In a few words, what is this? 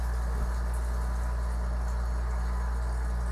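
hum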